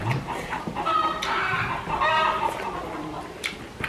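A bird calling a few times in the background: short pitched calls about a second in and again just after two seconds.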